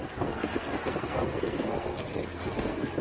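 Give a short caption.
CJ 550 jeep driving slowly over a rough dirt track: the engine running under a steady rattling and knocking of the body and fittings as it bounces over the ruts.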